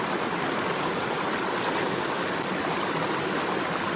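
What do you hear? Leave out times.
Mountain stream rushing over rocks and small cascades close by.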